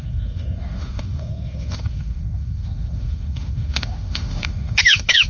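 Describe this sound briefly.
Indian ringneck parrot screeching.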